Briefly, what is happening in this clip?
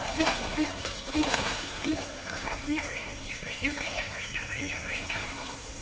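Sumatran rhino wallowing in a mud pool, with wet sloshing and splashes of mud now and then. Under it run a steady high insect drone and short forest bird calls.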